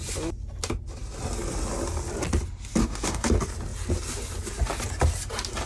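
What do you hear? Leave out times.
Corrugated cardboard shipping box being opened by hand.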